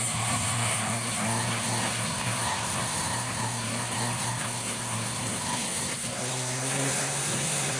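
John Deere 4440 tractor's turbocharged six-cylinder diesel running hard under full load as it drags a weight-transfer pulling sled. A high whine climbs about one and a half seconds in and holds.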